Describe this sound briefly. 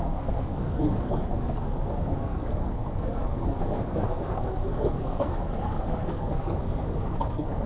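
Underwater ambience: a steady low rumble of water with faint scattered ticks, gurgles and a few brief faint squeaks.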